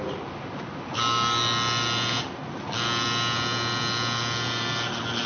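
Rotary tattoo pen's motor running with a steady whine. It starts about half a second in, stops briefly about two seconds in, then runs again. Its tone shifts near the end.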